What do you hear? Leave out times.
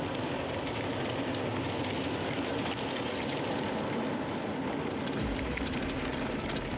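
Steady rushing wind on the microphone with a mountain bike clattering over rough trail.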